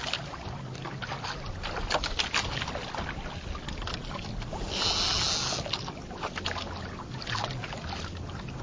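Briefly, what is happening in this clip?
Wind and water noise around a small outrigger boat at sea, over a steady low hum.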